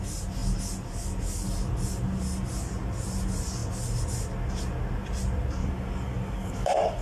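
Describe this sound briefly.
Watercolour brush strokes on paper: faint, repeated soft brushing.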